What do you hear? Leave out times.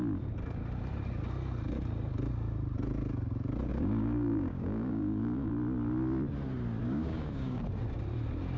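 Dirt bike engine revving up and down again and again as the bike is ridden over a rough track, heard from a helmet camera on the rider.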